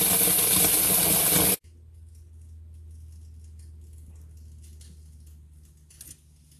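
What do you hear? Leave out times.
Kitchen tap water running onto sorrel in a colander in a steel sink, in two long stretches of steady splashing.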